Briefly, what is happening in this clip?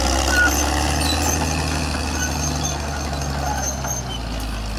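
Caterpillar D6R bulldozer's diesel engine working under load as the dozer pushes through brush, its note rising and falling several times.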